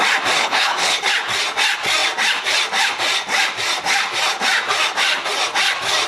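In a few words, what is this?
hand saw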